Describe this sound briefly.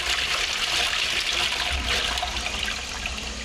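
Wall-mounted Twyford Sola toilet flushing paper away.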